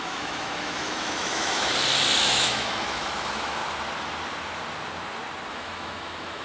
Chatelaine over the bridge, Chemin des Sports, Genève, Suisse - Train in Châtelaine
I am in the middle of the bridge. a train passes under my feet. I hear the construction workers. It is near noon and cars are driving across the bridge.
Rec with Zoom H2n an rework.
12 January 2021, 11:46